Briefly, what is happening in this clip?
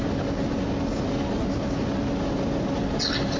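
Volvo B7TL bus engine cooling fan wailing with a steady, unchanging drone over the engine and road rumble, heard from inside the bus. The fan is hoovering whether or not the engine is hot, a fault of its random fan wailing.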